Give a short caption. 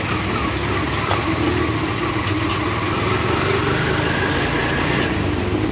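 Small engine of a three-wheeled motorcycle taxi (mototaxi) running steadily on the move, heard from inside the passenger cab with road noise.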